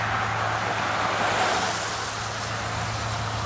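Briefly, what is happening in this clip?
Diesel locomotives of a freight train, a GE ES44C4 leading GE C44-9W units, running with a steady low engine drone as the train approaches and passes.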